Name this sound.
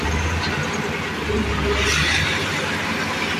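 forklift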